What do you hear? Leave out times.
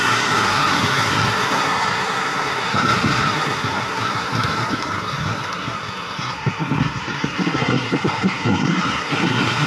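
Massey Ferguson 385 tractor's diesel engine working as it drags a rear blade through sand, its note swelling and easing with the load.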